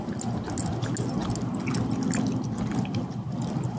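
Small dogs chewing and licking food from a person's hand: faint, irregular smacking clicks.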